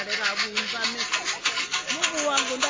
Football pitch, Sinazongwe, Zambia - a dance with Muka-Moonga among the fans...
also Muka-Moonga is a regular at the pitch... you'll hear the sounds of the rattles from afar... when i pass she engages me in a dance... to the amusement of all around...
(muka-moonga is well known in the community, i enjoyed her dropping in at a number of our live broadcasts at Zongwe FM studio; she holds a lot of knowledge about Tonga culture, about the uses of local plants etc.)
Southern Province, Zambia, 14 July, ~17:00